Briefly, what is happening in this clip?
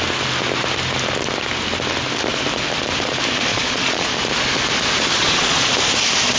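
Heavy rain falling, with a dense hiss and many close drops ticking steadily.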